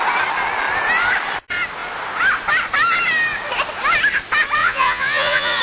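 Children shouting and squealing over a steady rush of running water, with a brief dropout in the sound a little under one and a half seconds in.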